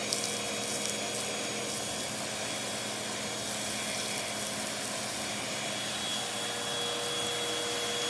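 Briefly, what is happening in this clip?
Hoover vacuum cleaner running steadily with a constant whine, its hose nozzle sucking debris up off the carpet.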